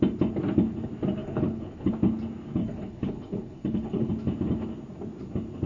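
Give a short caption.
Many distant fireworks and firecrackers going off across a city: a continuous crackle of overlapping bangs.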